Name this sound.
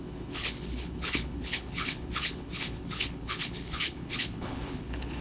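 sesame grinding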